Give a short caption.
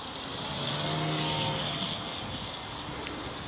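Small motor and propeller of a radio-controlled foam flying wing running in flight.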